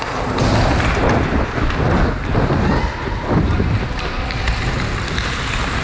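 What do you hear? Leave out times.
Ice skate blades gliding and scraping on the rink surface, with wind rushing over the helmet-mounted GoPro's microphone and scattered sharp clicks of sticks and puck.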